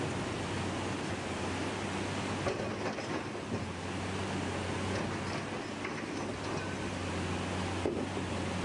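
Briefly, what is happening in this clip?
Muddy floodwater rushing over rocks in a washed-out river crossing, a steady loud rushing noise, with a low, constant engine drone from vehicles and a backhoe underneath it.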